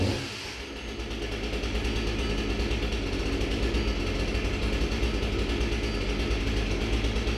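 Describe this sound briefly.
New STIHL top-handle chainsaw's two-stroke engine running steadily at idle on its first run.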